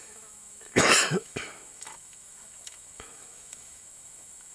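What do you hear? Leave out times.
Steady high-pitched insect drone from the riverside vegetation.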